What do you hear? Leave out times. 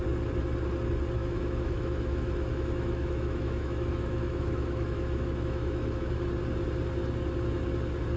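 2001 York 2-ton air conditioner running steadily: an even mechanical hum with two held tones over a low rumble, unchanging throughout.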